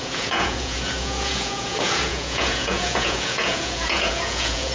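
Wooden spatula scraping and tapping against a black kadhai in irregular strokes while stirring and breaking up lumps of milk powder roasting in ghee, with a soft sizzle from milk just added to the hot mixture.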